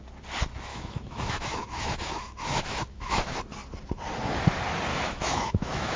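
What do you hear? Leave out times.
Kinetic sand being pressed, scooped and scraped with a white plastic cylinder.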